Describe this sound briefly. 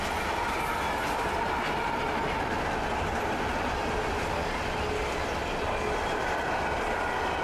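Empty coal hopper cars of a freight train rolling past, a steady loud rumble of steel wheels on rail with clickety-clack over the rail joints.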